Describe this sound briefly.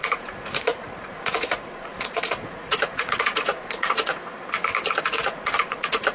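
Typing on a Redragon K555 Indrah mechanical keyboard with off-brand switches: fast runs of key clicks broken by short pauses.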